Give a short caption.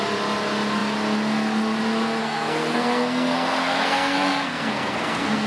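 Tuned 3.1-litre L28-based straight-six of a Nissan Skyline KGC10 on Weber 50 mm carburettors, heard from inside the cabin under hard acceleration.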